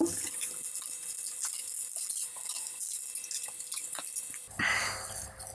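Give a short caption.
Rustling and small clicks of a collapsible fabric flash-disc diffuser and a speedlite being handled as the flash is fitted into the disc's mount.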